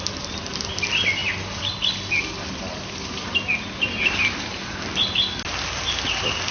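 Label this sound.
garden hose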